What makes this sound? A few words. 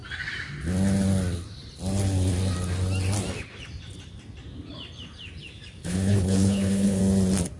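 carpenter bee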